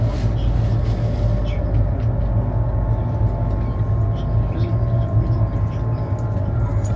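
Cabin noise inside a CR400BF Fuxing high-speed train running at speed: a steady low rumble with faint steady whining tones above it and the odd faint tick.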